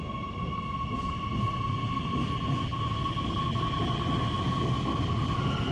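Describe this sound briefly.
Metro train pulling out of an underground station and gathering speed.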